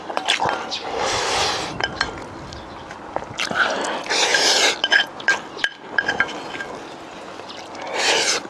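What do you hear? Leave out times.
Close-up eating sounds: a man slurping saucy spicy pork rib stew off a spoon in four long slurps, with wet chewing, lip smacks and sharp clinks of a metal spoon against a ceramic bowl in between.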